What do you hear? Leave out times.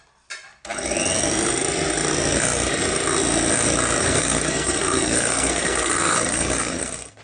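Electric hand mixer beating egg and sugar batter for a sponge cake.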